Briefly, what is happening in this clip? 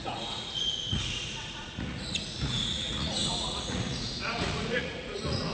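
Basketball bouncing on a hardwood gym floor during play, with players' voices calling out, echoing in a large hall.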